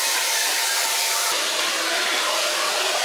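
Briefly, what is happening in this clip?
Several electric hair dryers running together, a steady loud blowing with a few faint motor tones in it.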